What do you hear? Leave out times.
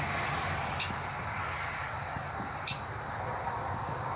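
Rural outdoor ambience: a steady high insect drone, like crickets, over a soft background hiss, with two short high chirps.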